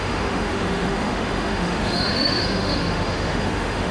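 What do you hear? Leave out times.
Madrid Metro 2000-series train moving along an underground station platform: a steady rumble of wheels and motors echoing in the station.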